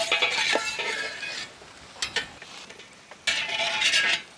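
Metal ladle clinking and scraping against a steel plate and pot as fried raisins are tipped out, with dense rattling in the first second and a half and a loud burst of metallic clatter and ringing near the end.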